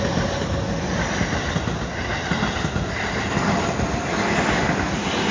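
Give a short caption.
Seibu 30000 series electric commuter train passing close by.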